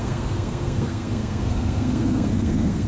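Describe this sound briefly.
Wind buffeting the microphone of a camera carried on a moving bicycle: a loud, steady low rumble from riding at speed.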